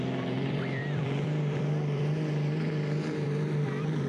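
Diesel engine of a sport-class pulling tractor running flat out under heavy load as it drags a weight-transfer sled, a loud steady drone whose pitch steps up about a second in.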